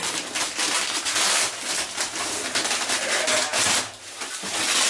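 Plastic stretch wrap being peeled and pulled off a cardboard carton, a steady crackling and rustling with many quick crinkles, easing off briefly about four seconds in.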